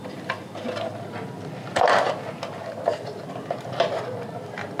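Scattered light clicks and taps of hard plastic as a circuit board is handled inside a plastic speaker housing, with one louder knock about two seconds in.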